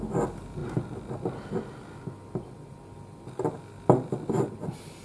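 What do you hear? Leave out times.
Handling noises from a painted figurine bust gripped and turned in the hands: scattered knocks, taps and rubs.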